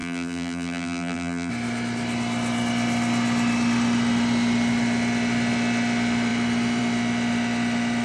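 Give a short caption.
Rice husk grinding machine running steadily while husks are fed into its hopper.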